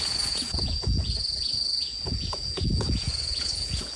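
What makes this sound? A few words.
insects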